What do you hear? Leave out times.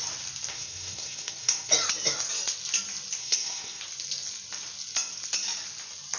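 Tadka of green chillies, ginger, garlic and cumin sizzling in hot oil in a steel kadhai, with a steady hiss throughout. A spatula stirs and scrapes the pan, giving frequent short clinks and scrapes.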